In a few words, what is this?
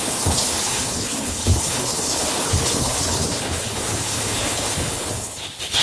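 rug washing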